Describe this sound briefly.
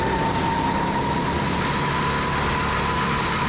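Racing go-kart engine running hard on track, its pitch rising and falling as the kart speeds up on straights and slows for corners, with wind rushing over the onboard microphone.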